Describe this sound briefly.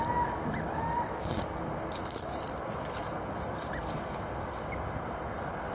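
Birds calling.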